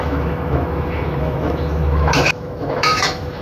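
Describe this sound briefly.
A metal ladle clinking and scraping against a wok and a bowl as stir-fried vegetables in sauce are scooped out, in several separate clinks.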